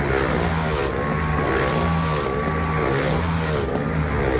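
Motorcycle engines revving hard as riders circle inside a steel mesh globe-of-death cage; the engine note swells and fades in a quick repeating rhythm.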